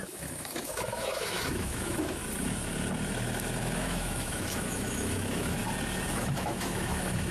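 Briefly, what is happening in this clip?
A pride of lions growling in a fight as they maul a leopard.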